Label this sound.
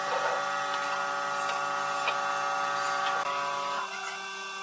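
power tool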